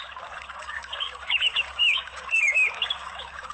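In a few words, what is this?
thrush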